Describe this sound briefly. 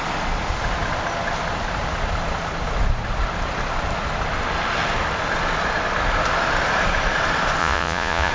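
Fendt 936 tractor's six-cylinder diesel running steadily under load, driving the Hawe grain cart's unloading auger as grain pours into a truck trailer, with a few heavier knocks along the way.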